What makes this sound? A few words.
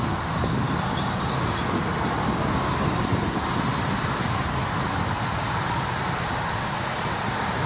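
turboprop airliner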